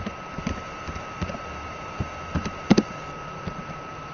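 Computer keyboard being typed on: a few scattered key clicks, with a sharper pair about three seconds in, over a steady faint high-pitched hum.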